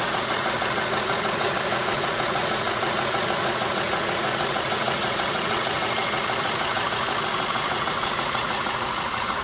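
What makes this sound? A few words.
car engine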